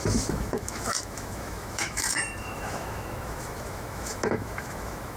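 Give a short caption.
Hatchet chopping into an upright green cherry plum log on a chopping block, hewing a spoon blank.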